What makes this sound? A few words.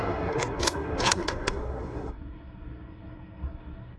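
rifle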